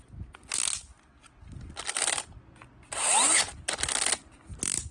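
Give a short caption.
DeWalt DCD996 20V MAX XR brushless hammer drill running unloaded in trigger pulls.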